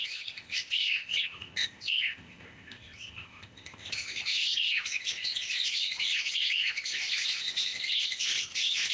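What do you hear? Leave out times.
A flock of budgerigars chattering and warbling: a dense stream of high chirps and squeaks with a few short lulls.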